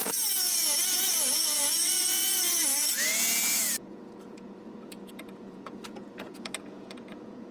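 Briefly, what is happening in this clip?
Drill press driving a hole saw through aluminum plate, with oil dripped onto the cut. The machine runs steadily.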